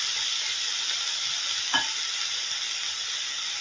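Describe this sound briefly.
Tender chickpea leaves sizzling steadily in oil in a nonstick kadhai, just sprinkled with a little water.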